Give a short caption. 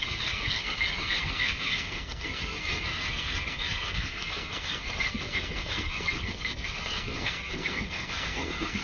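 Baitcasting reel being cranked steadily.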